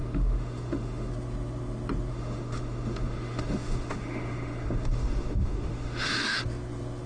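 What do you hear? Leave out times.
Small clicks, taps and scrapes of hands and tools working on a UPS circuit board over a steady low hum.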